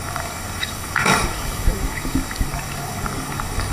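Grapefruit flesh squeezed by hand: a wet squelch about a second in, followed by small wet clicks of crushed pulp and juice.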